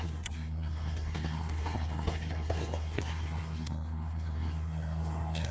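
A hooked catfish thrashing and splashing at the water's surface, heard as irregular splashes and crackles, over a steady low motor hum.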